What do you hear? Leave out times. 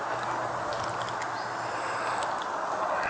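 Steady background hiss with scattered bird calls.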